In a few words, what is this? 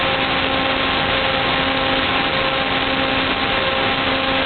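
electrical hum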